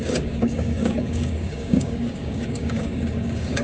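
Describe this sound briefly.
A few knocks and clicks as the engine computer (ECU) and its wiring harness are handled and moved aside in the engine bay.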